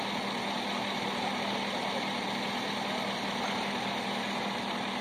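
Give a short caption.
Engine idling steadily, a constant low hum under a broad rumble.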